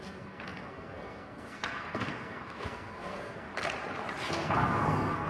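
Ice hockey goalie skates scraping and carving on the ice, with several sharp knocks spread through; a longer, louder scrape near the end.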